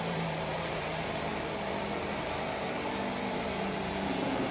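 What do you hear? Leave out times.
Steady hum of sawmill machinery running.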